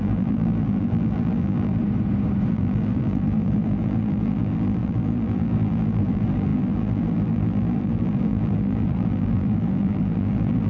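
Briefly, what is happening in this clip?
Steady cabin noise inside an Airbus A320-214 with its CFM56 engines running: an even drone of engines and rushing air with a steady low hum under it.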